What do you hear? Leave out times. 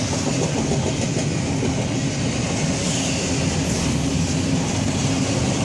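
Double-stack intermodal well cars of a freight train rolling steadily past, steel wheels running on the rails with a clickety-clack.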